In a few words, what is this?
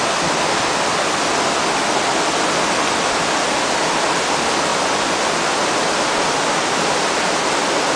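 river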